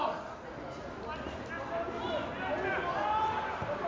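Voices of players and spectators calling out and chattering across an outdoor football pitch during play; no single voice stands out.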